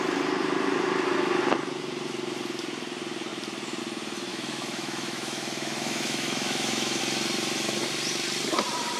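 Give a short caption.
Low engine hum of motor traffic, swelling and fading several times.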